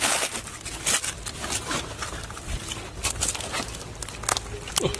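Irregular rustling, scraping and light crackling of bare hands digging through wet mud among dry twigs and dead leaves.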